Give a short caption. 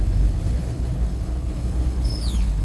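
Steady low rumble of engine and road noise heard from inside a moving vehicle.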